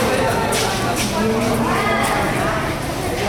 Colegio Pinillos, Bolívar, Colombia - Pinillos
Students prepare for finishing their day at the courtyard of old-time Colegio Pinillos
22 April 2022, ~11:00